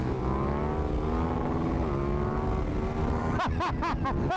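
KTM 1290 Super Duke R V-twin engine running hard at high revs in fifth gear, with wind rushing past the onboard microphone and a brief dip in pitch about two seconds in. Near the end, a quick series of short chirping sounds joins in.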